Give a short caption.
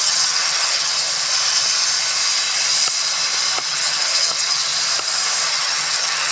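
Medical helicopter's turbine engines running on the ground, a loud, steady whine and rush that holds level throughout.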